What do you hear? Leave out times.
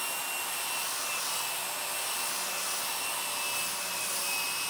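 An angle grinder with a sanding disc running while it grinds over an epoxy-resin-and-wood tabletop.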